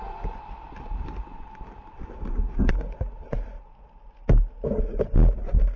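Muffled underwater knocks and thumps picked up by a camera mounted on a speargun, as the gun and a speared fish are handled against it, over a low water rumble. The loudest thumps come in the second half.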